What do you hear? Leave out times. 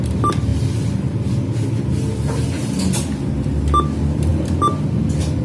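ATM keypad beeping as digits of a phone number are keyed in: about six short single-pitch beeps at uneven intervals, one per key press.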